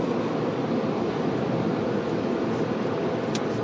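Steady rushing drone of car-wash machinery, heard from inside the car's cabin, with one brief high click about three and a half seconds in.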